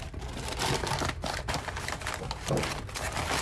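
White packing paper crumpling and rustling as it is pulled out of a cardboard box and handled, in irregular bursts. There is one sharp tap about three quarters of the way through.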